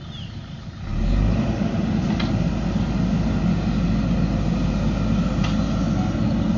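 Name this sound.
backhoe loader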